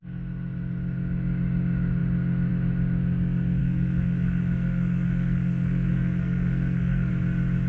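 Outboard motor pushing a small boat along at a steady cruising speed: a loud, even engine drone that swells over the first couple of seconds and then holds at a constant pitch.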